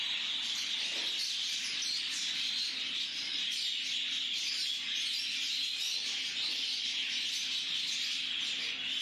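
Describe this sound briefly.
A large flock of budgerigars chattering at once: a dense, continuous high-pitched chirping and warbling that never lets up.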